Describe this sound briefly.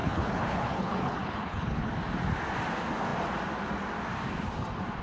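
Road traffic on a bridge.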